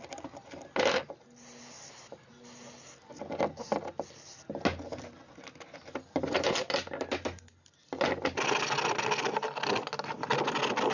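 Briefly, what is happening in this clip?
Metal tools scraping and rubbing on an old fan's rusty push-button switch block, with scattered clicks and knocks as it is worked on by hand.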